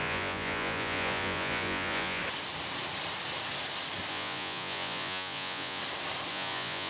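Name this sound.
hiss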